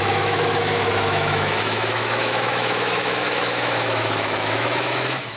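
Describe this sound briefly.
International farm tractor engine labouring under full load as it drags a pulling sled, its pitch held steady by the speed limit.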